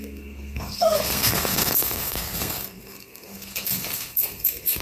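A Shih Tzu gives a brief whine, followed by rustling and a few light clicks.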